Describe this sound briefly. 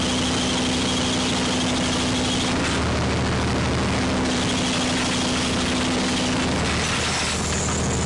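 A fishing trawler's engine and net-drum machinery run steadily as the trawl net is paid out.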